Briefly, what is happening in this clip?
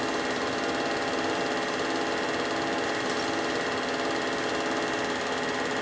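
Film projector running: a steady mechanical whirr and clatter of the motor and film transport, unchanging throughout.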